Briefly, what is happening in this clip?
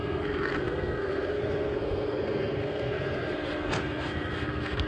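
LGB garden-railway model locomotive running along the track: its electric motor and gearbox give a steady, even-pitched hum over the rumble of the wheels on the rails.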